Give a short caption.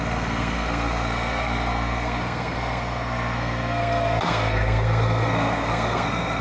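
A John Deere 3720 compact tractor's diesel engine running steadily while it plows snow.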